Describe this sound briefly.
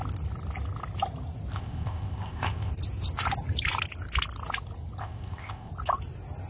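Water splashing and trickling in a large water jar, with many irregular drips and small splashes over a steady hiss.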